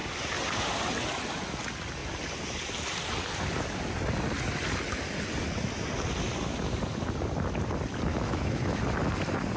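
Sea waves washing onto the beach, with wind buffeting the microphone.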